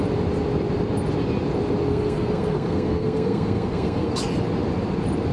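Airbus A320-216 cabin noise on approach, heard from a window seat by the wing: a steady rush of airflow and engine noise, with the flaps and slats extended. A steady tone runs through it and steps up slightly a little past halfway, and there is one brief click about two-thirds through.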